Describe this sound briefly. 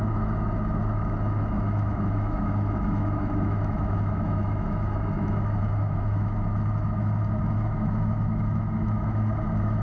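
Inline-four sport motorcycle engine heard from on board, running steadily at cruising speed.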